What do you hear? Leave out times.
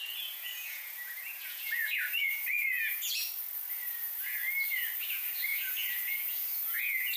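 Small birds chirping and twittering in quick, short calls that come in busy clusters with brief lulls, over a steady faint hiss.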